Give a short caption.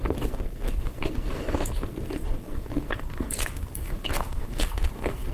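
Close-miked chewing and biting of a soft baked raisin cake: irregular wet clicks and smacks of the mouth, with the crinkle of a thin plastic cake liner being peeled back.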